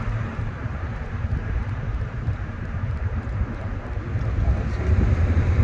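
Car driving along: steady low rumble of engine and tyre noise heard from inside the vehicle.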